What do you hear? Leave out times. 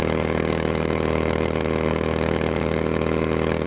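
Cessna 182RG's six-cylinder piston engine and propeller running steadily in flight, heard inside the cabin as a constant drone.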